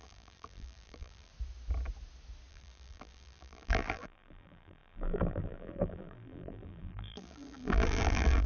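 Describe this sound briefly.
Muffled underwater rumbling, sloshing and knocking picked up through a submerged camera.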